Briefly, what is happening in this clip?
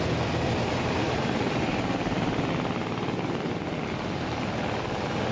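A procession of vintage motorcycles and mopeds riding past, many small engines running at once.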